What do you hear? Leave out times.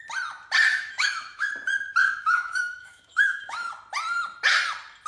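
A frightened puppy crying.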